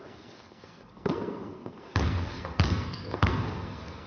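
Basketball bouncing on a wooden gym floor, a few separate bounces starting about a second in. Near the end there is a brief sneaker squeak.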